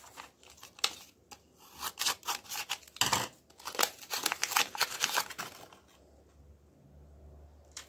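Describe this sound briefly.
Sheets of paper being folded and handled, rustling and crinkling in bursts with short pauses between them.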